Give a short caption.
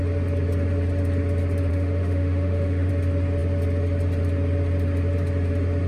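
Large farm tractor's diesel engine running steadily as the tractor drives across a field, heard from inside the cab: a deep, constant drone with a steady hum over it.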